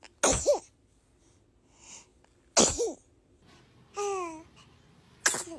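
A baby sneezing three times, each a sudden sharp burst ending in a short falling squeak of voice, with a brief falling coo between the second and third sneeze.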